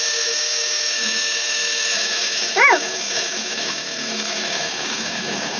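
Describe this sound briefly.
IZOM 12-volt cordless drill running steadily with a high whine as its twist bit bores into a masonry wall.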